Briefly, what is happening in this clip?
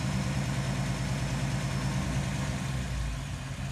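Freshly rebuilt 1989 Ford Mustang 5.0 V8, fitted with a Comp Cams XE270HR-12 camshaft and still needing work on its tune, idling steadily.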